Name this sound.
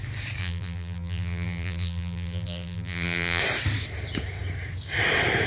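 insect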